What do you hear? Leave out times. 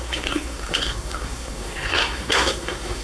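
Close-up sounds of a man biting and chewing a burger: scattered wet mouth clicks and smacks.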